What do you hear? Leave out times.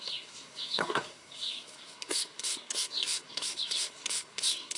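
Metal spoon stirring dry, crumbly groundbait in a plastic tray, with occasional knocks of the spoon against the tray.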